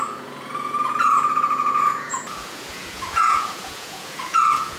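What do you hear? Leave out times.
White-cheeked barbet calling.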